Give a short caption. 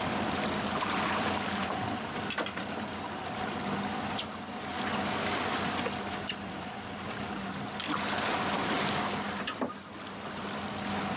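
Fishing boat's engine humming steadily, under the wash of the sea and wind noise, with a few short knocks.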